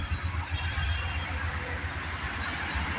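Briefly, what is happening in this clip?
Amtrak California Zephyr passenger train, led by a GE P42DC diesel locomotive, approaching: a low rumble that grows louder.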